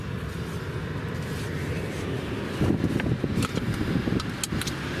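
Low, uneven rumble in the cabin of a parked car with its engine running, getting louder about two and a half seconds in, with a few light clicks.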